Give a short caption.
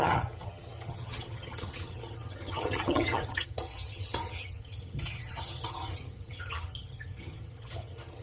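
Chopped vegetables being washed in a steel bowl: water sloshing, with scattered clinks and knocks of steel bowls and a ladle.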